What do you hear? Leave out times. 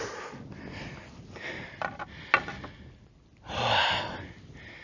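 A hiker breathing hard while climbing.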